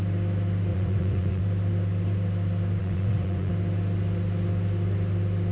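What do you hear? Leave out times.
Hinari microwave oven switched on and running with a steady electrical hum.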